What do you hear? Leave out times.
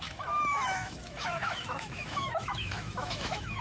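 A flock of free-range chickens clucking and squawking, with a turkey tom calling among them. The loudest call.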